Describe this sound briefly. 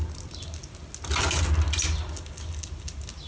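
Baby red squirrels nibbling food and scrabbling about on fleece bedding in a wire cage.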